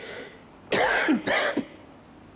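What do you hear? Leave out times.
An elderly man coughing.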